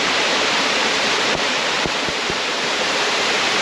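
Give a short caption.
Munising Falls, a waterfall, rushing steadily: a loud, even hiss of falling water.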